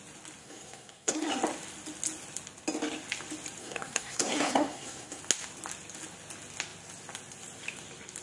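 Edible gum (gond) deep-frying in ghee in an aluminium kadhai on low flame: a steady sizzle with many scattered crackling pops as the gum pieces puff up. The crackling is the sign the gum is still frying; it is done once the crackling stops.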